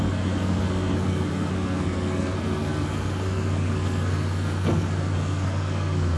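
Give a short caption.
Caterpillar 325CL excavator's diesel engine idling steadily.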